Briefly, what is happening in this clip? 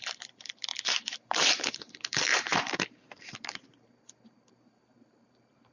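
Foil wrapper of a Panini Elite football card pack being torn open and crinkled by hand.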